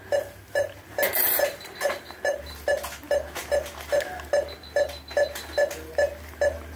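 Anaesthesia patient monitor beeping with the anaesthetised dog's pulse, short even beeps of one pitch at about two a second, a steady surgical heart rate. A brief rustle of handling noise about a second in.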